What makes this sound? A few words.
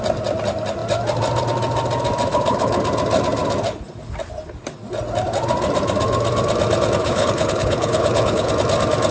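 sewing machine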